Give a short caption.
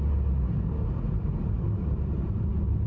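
Car engine and road noise while driving.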